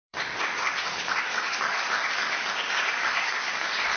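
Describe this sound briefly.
Applause.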